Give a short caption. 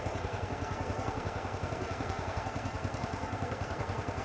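Honda 13 hp single-cylinder petrol engine of a walk-behind tractor pulling a trailer uphill in fourth gear at minimum revs: running steadily with an even, fast beat, getting a little louder as it comes closer. It pulls the climb without bogging down or stalling.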